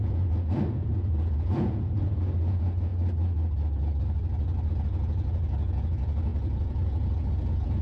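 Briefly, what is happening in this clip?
A 1976 Chevy Nova drag car's 355 small-block Chevy V8 heard from inside the car.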